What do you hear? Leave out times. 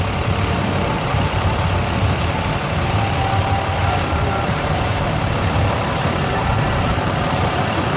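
Military fighter jets' engines running on the runway.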